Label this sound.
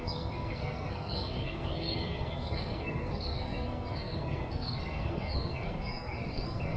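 birds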